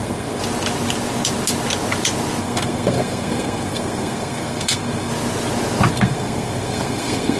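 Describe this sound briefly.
Light clicks and taps of clear acrylic pieces knocking together as they are slotted into place, scattered and irregular.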